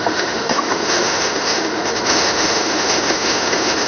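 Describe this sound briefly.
Oil crackling and sizzling in a hot frying pan, with scattered light clicks of chopsticks against a bowl.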